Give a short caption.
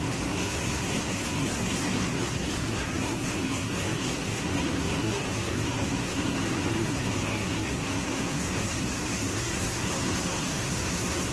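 A passing train's cars rolling by on the rails: a steady, loud rush of wheels on track with rapid clicking, unbroken throughout.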